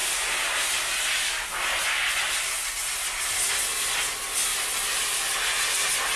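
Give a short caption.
Compressed air hissing steadily from a hand-held blow gun played over an aluminium radiator's fins, blowing out water to dry the core after washing.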